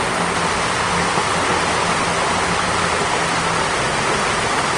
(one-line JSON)
{"title": "吳江村, Fuli Township - Streams", "date": "2014-09-07 17:56:00", "description": "Streams after heavy rain, Traffic Sound, Birdsong\nZoom H2n MS +XY", "latitude": "23.28", "longitude": "121.32", "altitude": "154", "timezone": "Asia/Taipei"}